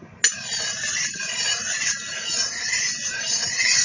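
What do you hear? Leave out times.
Metal spatula scraping around the inside of a thick metal kadhai, stirring mustard oil that is still heating and not yet sizzling.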